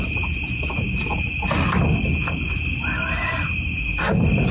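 Crickets trilling steadily in the night, with two soft knocks of wooden boards being handled, about two seconds in and again near the end.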